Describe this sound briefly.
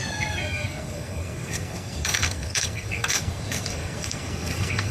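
Hoe scraping and knocking in grave soil, a scatter of short sharp clicks and scrapes over a steady low background rumble.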